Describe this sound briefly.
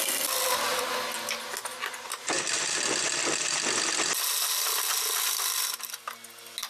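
Sewing machine stitching fabric in fast runs, a rapid even chatter of the needle.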